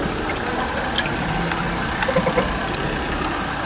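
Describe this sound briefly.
A steady rushing hiss, with scattered short calls from fowl.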